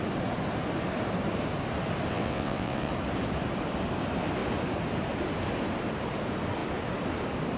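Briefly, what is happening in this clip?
Ocean surf breaking against a concrete harbour jetty: a continuous, even roar of waves and spray.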